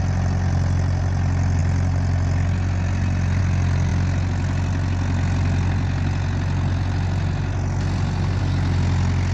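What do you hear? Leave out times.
Mahindra Yuvo 585 4WD tractor's 50 hp direct-injection diesel engine running steadily as it pulls a rotavator through a flooded, muddy field, with a strong, even low hum.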